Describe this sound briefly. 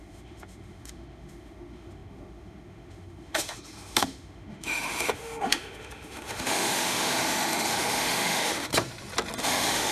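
Programmable pattern sewing machine sewing a label onto a cut fabric part: a few sharp knocks as the clamps and slide are set.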